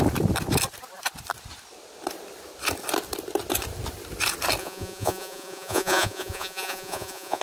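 Short spade digging into turf and soil: a string of irregular short crunching scrapes as the blade is pushed in and levered, after about a second of rustling as hands work loose soil.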